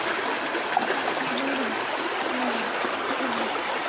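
Shallow rocky stream running steadily, with one sharp click about a second in.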